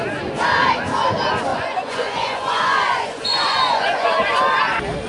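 Football-game crowd and cheerleaders shouting and cheering, many high voices overlapping, dying down about four and a half seconds in.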